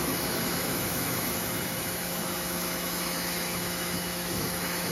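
Pressure washer running, its water jet spraying steadily onto the rock of a drained pond, with a steady hum under the hiss.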